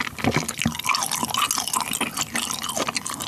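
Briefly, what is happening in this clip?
Close-miked eating sounds: a man chewing mouthfuls of pork-belly kimchi stew, with many short, sharp clicks and wet mouth noises.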